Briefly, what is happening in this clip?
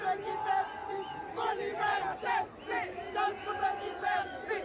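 A crowd of cricket fans shouting and cheering in celebration, many voices yelling at once.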